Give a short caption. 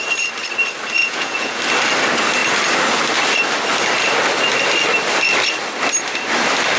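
Empty freight wagons rolling past at speed: continuous wheel-on-rail noise with frequent clanks and rattles from the empty cars, and a thin, steady high-pitched wheel squeal.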